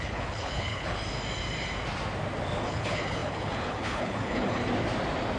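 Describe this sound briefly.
Electric train approaching along a curved track, its rumble slowly growing louder, with repeated short high-pitched metallic squeals from its wheels.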